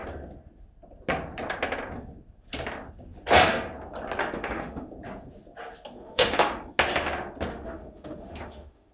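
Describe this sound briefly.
Foosball table in play: an irregular string of sharp knocks and clacks as the ball is struck and the rods are worked.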